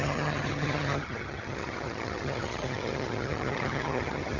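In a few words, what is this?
traffic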